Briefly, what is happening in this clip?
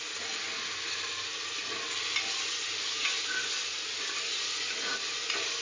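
Onions and meat frying in oil in an open pressure cooker, with a steady sizzle.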